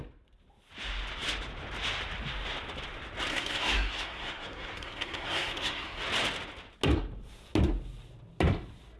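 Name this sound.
hammer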